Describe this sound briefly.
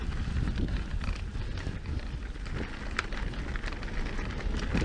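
Mountain bike riding fast down a dirt forest trail: a constant rumble of wind buffeting the microphone, with tyre noise on the dirt and frequent sharp knocks and rattles from the bike as it goes over bumps.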